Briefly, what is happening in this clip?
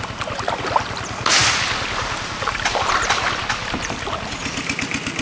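A boat motor running steadily.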